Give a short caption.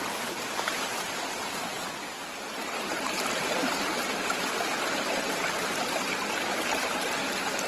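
Shallow stream rushing over rocks.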